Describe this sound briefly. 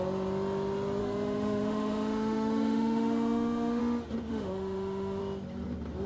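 Hillman Avenger four-cylinder race engine pulling hard.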